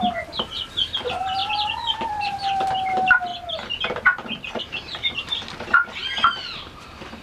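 Young chicks peeping in many quick high-pitched chirps. Over them a chicken gives a long, drawn-out crow on one steady note, briefly at the start and then for a couple of seconds.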